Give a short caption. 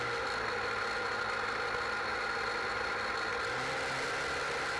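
Portable fire pump engine running loud and steady.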